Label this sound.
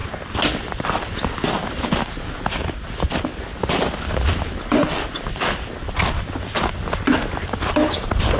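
footsteps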